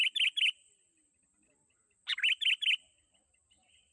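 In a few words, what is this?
bulbul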